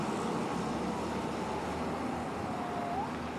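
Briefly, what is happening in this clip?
Steady hiss of traffic on a wet highway.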